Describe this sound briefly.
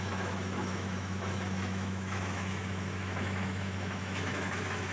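Steady low hum of sugar factory machinery and tractor engines in the cane yard, with scattered knocks and clatter.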